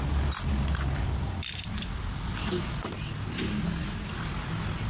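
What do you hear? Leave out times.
Small metal parts of a diesel injection pump clicking and clinking as they are handled and fitted by hand on a metal workbench: a handful of sharp, scattered clicks.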